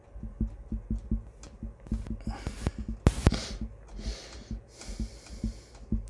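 Small precision screwdriver backing a long screw out of a plastic action figure: soft, regular clicks about three a second as the driver is turned, with one sharper click a little past the middle and a few short hissing noises.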